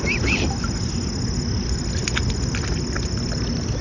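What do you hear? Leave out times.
Mute swans feeding at the water's surface: small splashes and clicks of bills dabbling in the water, over a steady low rumble.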